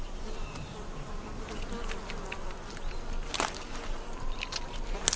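Flies buzzing faintly, with a couple of sharp clicks about midway and near the end.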